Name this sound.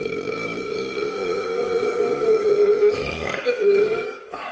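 burp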